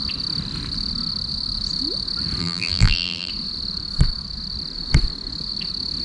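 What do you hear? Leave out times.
Steady high-pitched chorus of insects such as crickets.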